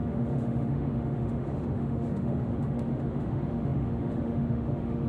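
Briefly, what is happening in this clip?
Steady hum inside the cabin of an electric limited express train standing at a platform with its doors shut.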